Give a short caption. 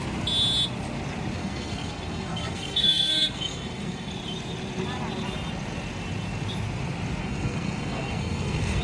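Traffic jam: a steady rumble of idling and slow-moving engines, cut by repeated short vehicle-horn toots.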